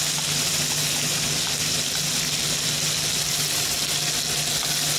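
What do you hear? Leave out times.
Shrimp frying in butter and canola oil in a stainless steel sauté pan, a steady sizzle, with a few light clicks of the tongs against the pan and a steady low hum underneath.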